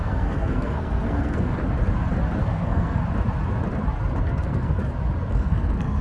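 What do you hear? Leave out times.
Steady outdoor noise of wind rumbling on the microphone of a moving bicycle, over a hiss of road traffic.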